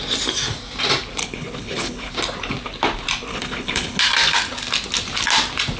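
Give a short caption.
Shell of a cooked king crab leg being cracked and snapped open by hand and the meat pulled out, with scattered sharp cracks and clicks and some chewing.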